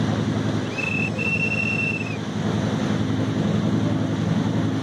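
Boat engine running steadily with a low, evenly pulsing drone, over the wash of water. About half a second in, a single high, steady whistle sounds for about a second and a half.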